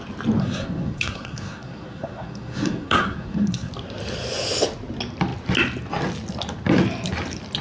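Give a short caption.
Close-up mouth sounds of a person chewing a mouthful of rice and egg curry eaten by hand, with irregular wet smacks and clicks. Fingers mix rice on the plate between mouthfuls.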